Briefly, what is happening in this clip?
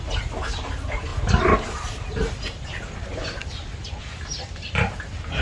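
Domestic pigs, a sow and her piglets, grunting with short calls scattered throughout, over a low rumble.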